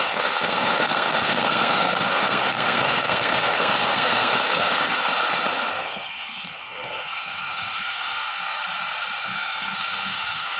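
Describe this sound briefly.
TNT Fireworks 'Pinata Buster' ground fountain firework burning, spraying sparks with a steady hiss.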